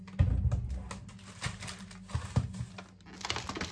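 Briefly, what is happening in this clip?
Groceries being unpacked onto a countertop: plastic packaging crinkling and rustling.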